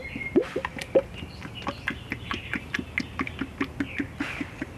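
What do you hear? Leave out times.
Motor oil glugging out of an upturned quart bottle into a funnel as it is poured into a small engine's crankcase.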